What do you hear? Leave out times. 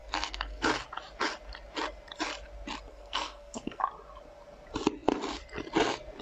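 Close-up crunching and chewing of hard, crisp pink spoon-shaped cookies.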